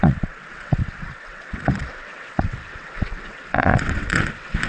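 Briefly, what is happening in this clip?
Kayak paddling down a shallow river: paddle blades dipping and splashing, with water rushing and sloshing against the hull and many small clicks and knocks.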